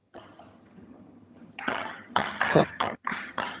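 A run of bright, ringing pings, several a second, starting about two seconds in after a quiet opening.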